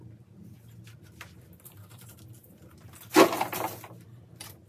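Christmas tree ornaments being handled and dropped into a storage box: faint small clicks, then one brief rustling clatter about three and a half seconds in.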